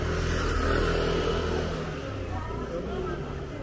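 A motor vehicle's engine passing close by on a narrow street, loudest in the first two seconds and then fading, over faint street chatter.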